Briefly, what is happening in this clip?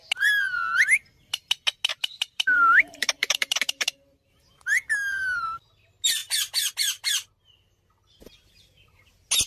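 Indian ringneck parakeets squawking and chattering: loud calls that slide up and down in pitch, mixed with quick runs of clicks and short, rapid pulsed calls.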